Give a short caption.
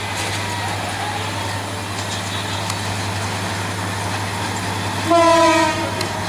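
Diesel locomotive of an approaching commuter train running with a steady low engine hum.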